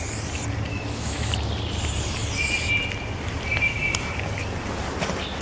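Cats chewing wet food from a plastic tub, small wet clicks, with birds chirping in the background over a low steady rumble.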